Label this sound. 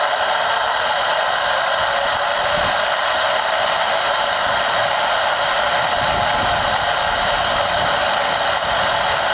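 zipline trolley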